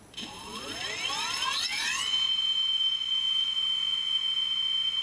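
MAC 2000W lawnmower motor spinning up with no load on a 15S (57 V) pack: a whine that rises in pitch for about two seconds as it speeds up, then holds one steady high pitch at full speed.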